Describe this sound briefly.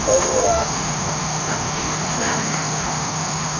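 Steady, high-pitched chorus of insects in the surrounding grass and trees, unbroken throughout, with a few faint distant voices now and then.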